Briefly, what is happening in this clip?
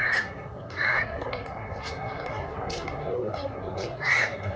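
Crow cawing.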